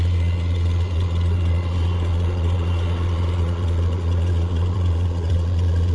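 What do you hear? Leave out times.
Fokker 100 airliner's Rolls-Royce Tay turbofan engines running at taxi power.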